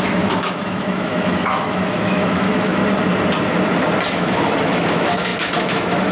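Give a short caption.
Leafy greens deep-frying in a wire fryer basket.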